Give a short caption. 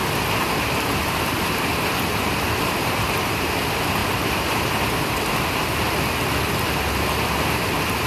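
Steady rain falling, an even hiss without let-up.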